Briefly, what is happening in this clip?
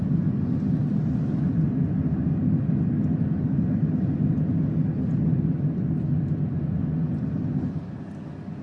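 Car interior noise heard from inside the cabin while driving: a steady low rumble of engine and road.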